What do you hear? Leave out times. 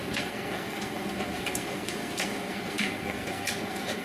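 Scattered light clicks and taps as a dual-slot GeForce GTX 295 graphics card is rocked loose in its PCI Express slot inside a desktop case, over a steady background hum.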